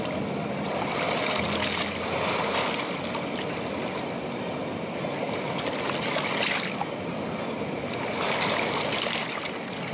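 Fast, silty river water rushing and splashing over rounded stones at the water's edge, swelling and easing every few seconds as surges wash over the stones.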